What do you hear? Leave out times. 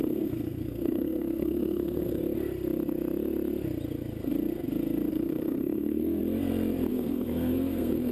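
Honda dirt bike's engine running under constantly changing throttle, its pitch rising and falling as the bike works along a rough trail.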